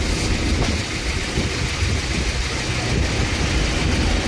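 Low, steady rumble of vehicles, with no bells ringing.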